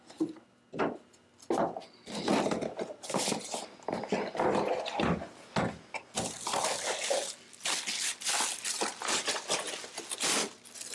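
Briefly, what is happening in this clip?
Packaging being handled: cardboard boxes opened and plastic bags and bubble wrap crinkling and tearing, with sharp knocks of parts and boxes set down on the table.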